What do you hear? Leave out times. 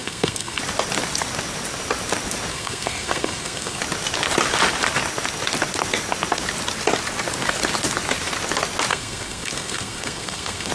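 Small campfire of dry split kindling catching and crackling, with scattered irregular sharp pops and snaps.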